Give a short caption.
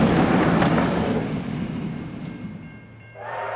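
Steam train.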